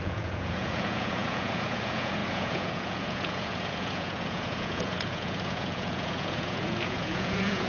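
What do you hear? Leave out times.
Steady wind on the microphone over a low engine rumble from the departing cruise ship.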